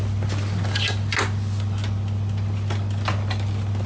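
Plastic dashboard of a Porsche Cayman S clicking as it is wiggled and pulled against its mounting clips, still held on the side whose trim has not been removed: a few sharp clicks, the loudest about one and a half seconds in, over a steady low hum.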